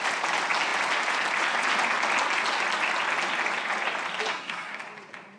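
Audience applauding, starting at once and dying away over the last second or so.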